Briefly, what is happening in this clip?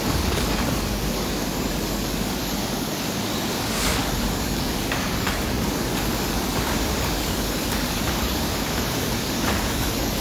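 Muddy flash-flood water rushing past in a torrent: a loud, steady rush of water.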